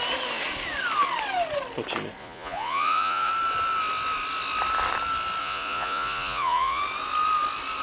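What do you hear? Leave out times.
Electric motor of an RC hydrofoil boat (Typhoon 600 with a 42 mm prop) whining, its pitch following the throttle.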